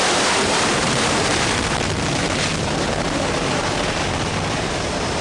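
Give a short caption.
Jet engine noise on a carrier flight deck: a loud, steady roar from an F/A-18 Super Hornet running on the catapult.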